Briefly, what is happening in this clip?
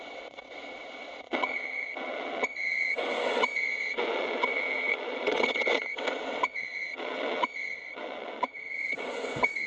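Shortwave reception from a small portable radio's speaker.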